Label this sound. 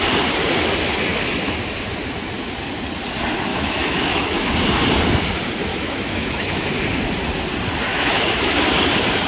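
ocean waves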